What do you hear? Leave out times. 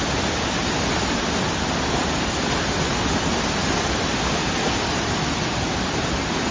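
A large waterfall in full flow close by: a heavy mass of water rushing and crashing down rock, making a dense, steady rush of sound that doesn't change.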